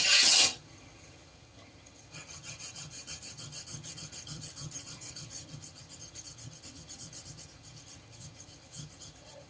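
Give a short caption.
Coloured pencil shading on drawing paper: fast, even back-and-forth rubbing strokes in two long stretches.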